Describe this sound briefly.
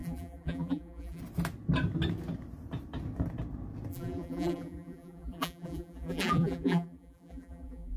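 A knife cutting through a shoe's old welt stitches and the sole being pried and pulled off the welt with pincers: irregular sharp snaps and clicks, some loud, as stitches give and the sole comes away.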